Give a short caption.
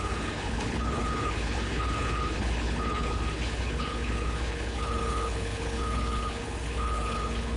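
Komatsu WB93R backhoe loader's reversing alarm beeping steadily over its running diesel engine.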